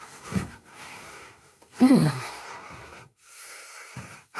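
A man's breathy huffs and groans, several sliding down in pitch and the loudest about two seconds in, made while shivering in the cold.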